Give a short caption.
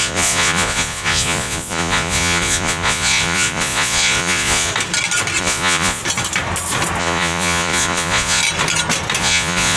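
Stirrup bending machine running as it bends steel wire into stirrups: a steady machine hum under a dense, continuous metallic clinking and clatter.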